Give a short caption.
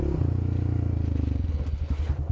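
Yamaha Raptor 700 ATV's single-cylinder four-stroke engine running under way on a dirt trail.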